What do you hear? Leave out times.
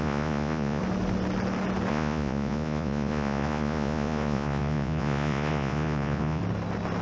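Yamaha MT-07's parallel-twin engine with an Akrapovic exhaust running steadily under way, with wind noise on the microphone.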